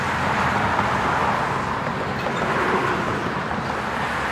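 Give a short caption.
Steady road noise inside a moving car in city traffic, with one short car-horn blast.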